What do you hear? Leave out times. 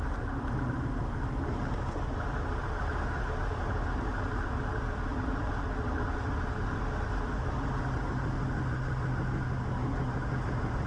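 Wind rushing over the GoPro's microphone as a road bike descends at speed: a loud, steady low rush.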